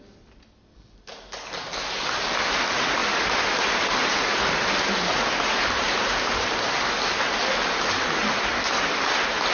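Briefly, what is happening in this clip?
The orchestra's last chord dies away into a moment of silence.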